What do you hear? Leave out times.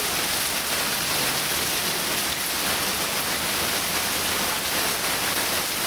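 Heavy rain pouring down steadily, a constant even hiss of rain on the road, lawns and parked cars.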